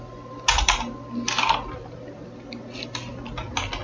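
Typing on a computer keyboard, soft and fairly quiet. Two louder keystrokes come about one and one and a half seconds in, then a quicker run of lighter key taps in the last second and a half.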